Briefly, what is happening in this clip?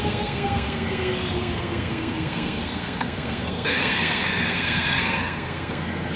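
A JR Series 383 electric train slows to a stop alongside the platform, its motor whine falling steadily in pitch over a low running rumble.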